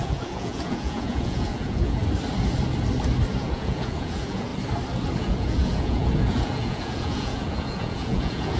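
Motorboat passing close by: a steady low rumble with the wash of churned water, and some wind on the microphone.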